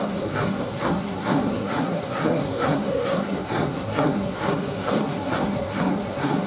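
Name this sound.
washing machine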